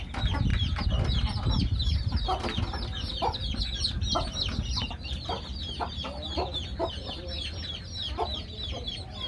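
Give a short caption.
A flock of chickens feeding: constant rapid high peeping from chicks.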